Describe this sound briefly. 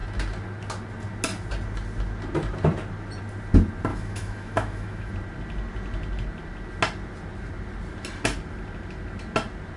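Plastic rolling pin rolling fondant back and forth on a stone countertop: a low rumble with scattered clicks and knocks.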